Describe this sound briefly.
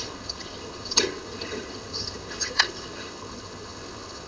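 A few sharp clicks and knocks from handling a plastic-lidded wire suet-ball feeder.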